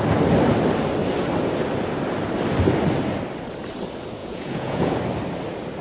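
Sea waves washing with wind, rising and falling in slow surges and fading toward the end.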